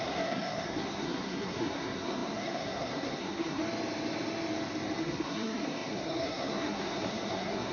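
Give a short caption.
Shark Navigator upright vacuum cleaner running steadily as its floor head is pushed over thick carpet, a continuous airflow rush with a steady motor whine on top, the loudness rising and falling slightly.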